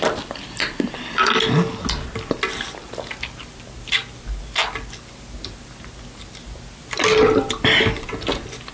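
Close-miked mouth sounds: scattered lip smacks and wet clicks while chewing, then sips and swallows of water drunk from a bottle, with a louder one near the end.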